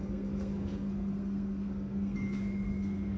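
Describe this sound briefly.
Steady low mechanical hum and rumble of a train standing at a station.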